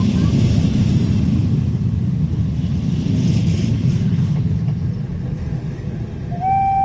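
Passenger coaches of a departing train hauled by an ÖBB class 1020 electric locomotive roll past at low speed, a steady rumble of wheels on track that eases toward the end. Near the end the locomotive's horn sounds one held note.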